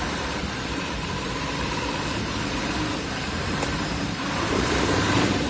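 Off-road 4x4's engine running at low speed as the vehicle crawls up a muddy forest track, growing louder about four and a half seconds in.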